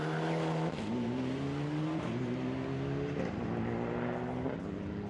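Rally car accelerating hard away from a corner. The engine note climbs in each gear and drops at four quick upshifts, about one every second.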